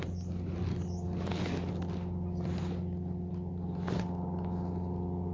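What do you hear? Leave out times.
Plastic bag crinkling and rustling in irregular bursts over a steady low hum.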